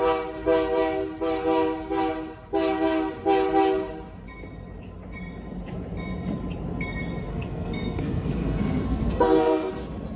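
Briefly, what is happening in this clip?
Diesel freight locomotive approaching with a steady low engine rumble.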